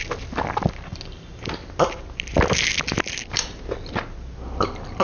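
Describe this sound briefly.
Close-miked eating sounds of egg biryani and chicken curry eaten by hand: chewing and biting, an irregular run of sharp smacking clicks, with fingers working through the rice on a steel plate.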